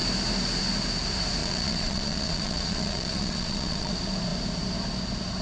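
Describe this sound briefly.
Super Petrel LS amphibian's pusher engine and propeller running steadily as the aircraft taxis on the water, with the rush of hull spray. A thin high whine over it slowly fades.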